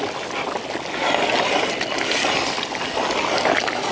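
A large pot of thick tuna curry simmering: a steady bubbling hiss with scattered small pops.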